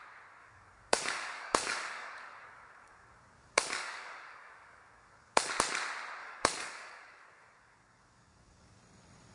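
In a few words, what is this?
rifle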